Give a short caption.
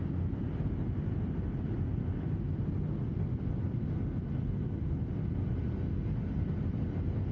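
Steady cabin noise inside a Boeing 737-800 airliner on final approach: a dense, even low rumble of airflow and its CFM56 turbofan engines, with a faint steady hum over it.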